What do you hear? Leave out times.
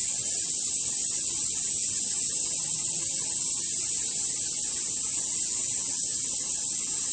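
Hot-press flex cable bonding machine hissing steadily and loudly while it presses a touch flex cable onto a phone screen.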